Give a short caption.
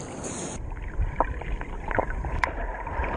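Sea water splashing and gurgling around an action camera at the surface of the surf, with many small pops and bubbles.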